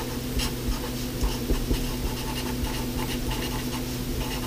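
Felt-tip marker writing on paper: a run of short, faint scratching strokes as words are lettered by hand, over a steady low hum.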